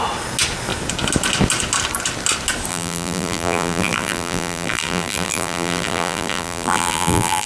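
Small metallic clicks and clinks of steel bolts and nuts being slotted through a trailer jack's mounting plate on the coupler and threaded on by hand. Near the end there is a louder scraping sound lasting about a second.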